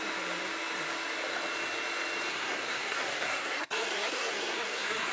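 Westpoint electric hand mixer running steadily, its twin beaters whisking eggs and sugar in a plastic bowl: a steady motor whine and hum, broken for an instant about four seconds in, then running on a little higher in pitch.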